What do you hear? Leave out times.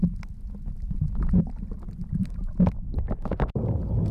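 Muffled underwater water noise picked up by a submerged camera.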